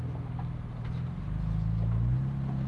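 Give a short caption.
Jeep Wrangler engine revving up and down under load as it crawls over rock, with a few faint ticks on top.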